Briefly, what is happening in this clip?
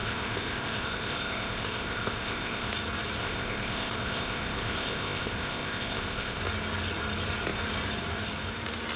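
HotTop 2K+ home coffee roaster running, its drum motor and fan humming steadily with coffee beans tumbling in the drum.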